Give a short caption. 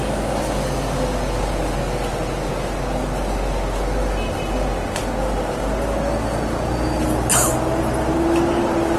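Steady, distant city traffic noise with a low rumble.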